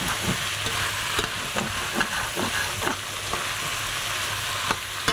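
Fish bones, vegetables and tomato paste sizzling in a stainless steel saucepan as a metal ladle stirs them, with a steady hiss and irregular scrapes and knocks of the ladle on the pan about every half second. The mixture is browning and catching on the bottom of the pan, caramelising before the liquid goes in.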